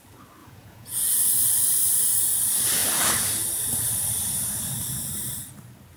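Vape pen hissing as it is drawn on: one steady high hiss of air and vapour through the device, lasting about four and a half seconds, starting about half a second in and stopping sharply near the end.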